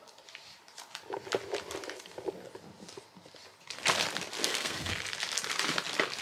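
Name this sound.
wrapping paper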